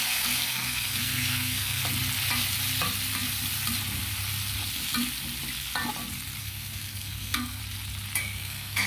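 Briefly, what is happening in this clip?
Chopped tomatoes, chilies, shallots and garlic hitting hot oil in a wok. They start sizzling loudly at once, and the hiss slowly dies down as they fry. A metal slotted spatula stirs and scrapes against the wok with short knocks.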